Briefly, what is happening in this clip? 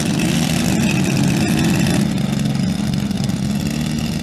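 Twin piston engines of a large RC B-25 Mitchell model running at idle and taxiing, the two engines' slightly wavering pitches not quite matched, since the engines are out of sync.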